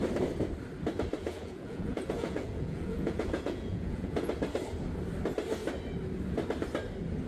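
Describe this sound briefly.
Coal train cars rolling past, wheels clicking in regular groups over a steady rolling rumble.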